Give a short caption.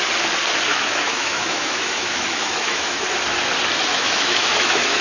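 Steady rush of water from a pool's wall waterfall, sheeting down a stone wall into the pool.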